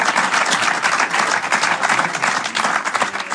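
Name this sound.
audience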